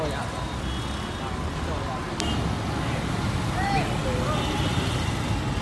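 Steady road traffic noise, a low rumble of passing vehicles, with faint voices talking in the background.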